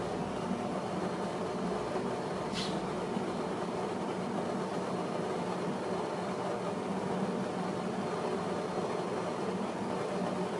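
Built-in coffee grinder of a Cafelffe EM653-3C espresso machine grinding beans steadily into the portafilter on a timed double-dose grind. A brief high-pitched sound comes about two and a half seconds in.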